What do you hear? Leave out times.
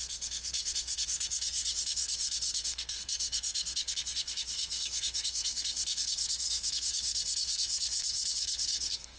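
Marker nib rubbing on paper as an area is coloured in with quick back-and-forth strokes.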